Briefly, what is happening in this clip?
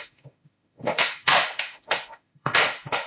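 Hands handling a metal Upper Deck The Cup card-box tin: a string of short scrapes and knocks from the tin and its lid being gripped, lifted and opened, about half a dozen with short gaps between them.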